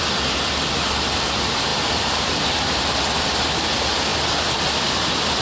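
Steady hiss of heavy rain, with a short, high bird call right at the start.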